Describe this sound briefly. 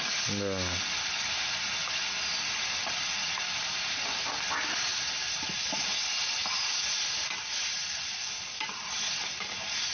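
Hilsa fish-head pieces frying in hot oil in a metal karai, sizzling steadily while a metal spatula stirs and scrapes the pan.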